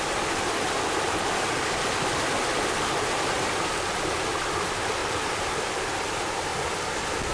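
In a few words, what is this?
flowing water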